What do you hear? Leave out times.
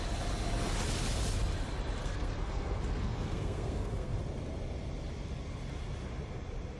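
Sound-design logo sting.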